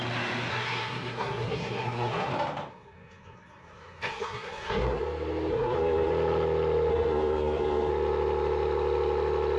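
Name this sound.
car engine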